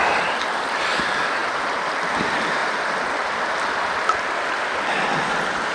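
Steady rush of shallow river water flowing, with a faint click about three and a half seconds in.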